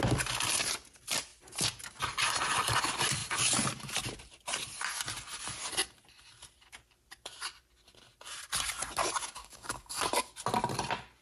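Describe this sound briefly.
A cardboard box and its packaging being torn open and handled, with irregular tearing, rustling and small clicks. The sound comes in three spells with two short pauses.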